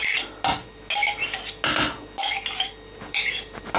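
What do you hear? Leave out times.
Metal spoon scraping and clinking against a ceramic mug as thick Greek yogurt is scooped out into a blender jug: a quick, irregular run of scrapes and taps.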